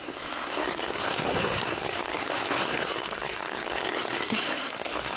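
Steady rain on tent fabric: a dense patter of drops, with one sharper, louder tap about four seconds in.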